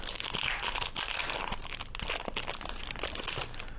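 Clear plastic wrap crinkling and tearing as it is peeled off a stack of game cards: an irregular run of small crackles.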